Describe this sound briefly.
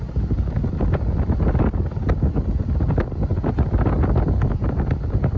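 Heavy wind buffeting the microphone: a loud low rumble with scattered irregular clicks and knocks.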